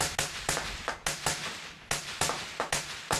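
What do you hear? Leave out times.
Two AR-style rifles firing a rapid string of semi-automatic shots.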